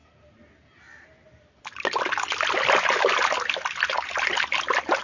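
A hand churning and splashing muddy water in a plastic basin: a dense run of splashes that starts suddenly about one and a half seconds in and stops just before the end.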